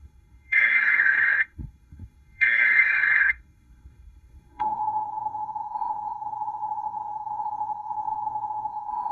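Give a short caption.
Emergency Alert System header coming through a TV speaker.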